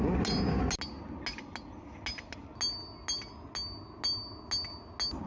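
Blacksmith's hammer striking red-hot steel on an anvil, about two blows a second, each with a short bright metallic ring, as the steel is hammered into a curved claw.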